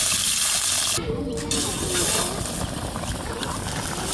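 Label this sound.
pouring water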